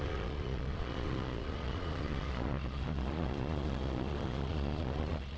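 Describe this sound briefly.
Motorcycle on the move: a heavy rush of wind on the microphone over the engine's steady hum.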